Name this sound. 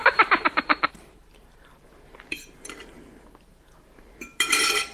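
laughter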